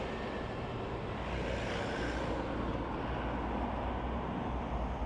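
City road traffic passing close by: a double-decker bus goes past at the start, the loudest moment, then a minibus and cars drive by, with a steady rumble of engines and tyres.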